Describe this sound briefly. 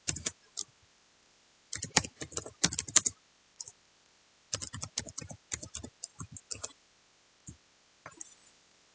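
Computer keyboard keys clicking in quick bursts as text is typed.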